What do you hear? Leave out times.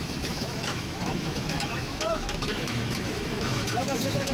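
Minced mutton (keema) with tomatoes frying on a large flat iron griddle, sizzling steadily, with many sharp metallic clicks and clatter.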